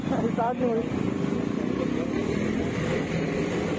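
KTM Duke 390's single-cylinder engine running steadily as the bike moves off slowly, with a short burst of voice in the first second.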